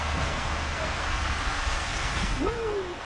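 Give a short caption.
Water rushing and a rider on a mat sliding down an enclosed waterslide tube.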